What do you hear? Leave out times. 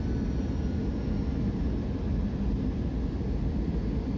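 Airbus A320 cabin noise on approach: the steady rumble of the engines and rushing air over the wing, with a faint engine whine that drifts slowly in pitch.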